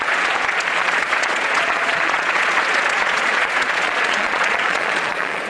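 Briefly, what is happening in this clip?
Large audience applauding.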